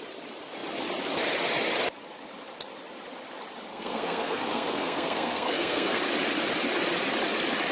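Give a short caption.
Shallow rocky stream rushing over stones: a steady watery hiss that drops away briefly a few times.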